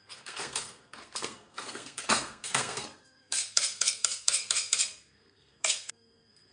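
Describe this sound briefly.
Metal cutlery clinking and clattering in a plastic drawer tray as spoons and a knife are sorted through, in several bursts of quick clinks with short pauses between them.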